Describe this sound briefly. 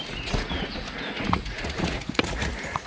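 Footsteps on a rocky dirt trail as a mountain bike is pushed uphill on foot, with irregular knocks and crunches from shoes and tyres on stones.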